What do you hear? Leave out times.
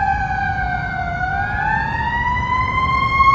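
Siren on a Seagrave fire ladder truck running on a response.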